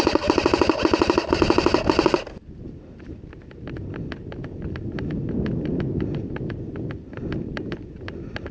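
An airsoft electric rifle fires one rapid full-auto burst for about two and a half seconds, then stops abruptly. After that come quieter, steady running footsteps on leaf litter, with light regular ticks.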